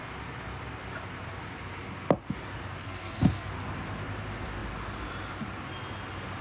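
A steady background hiss with a sharp click a little over two seconds in, a smaller click just after it, and a dull thump about a second later: handling sounds of a meal being eaten.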